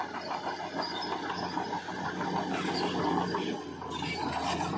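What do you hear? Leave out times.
Heavy diesel earthmoving machinery running at the work site: a steady engine drone with rattling and clanking. It eases off briefly a few times.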